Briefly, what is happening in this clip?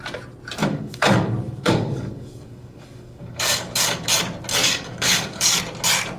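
Blower housing screws on a Briggs & Stratton small engine being driven in by hand with a nut driver.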